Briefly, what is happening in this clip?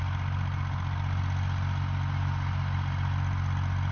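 Ursus C-360-3P tractor's four-cylinder diesel engine running at a steady, even speed during a field-spraying pass, a constant low drone with no change in revs.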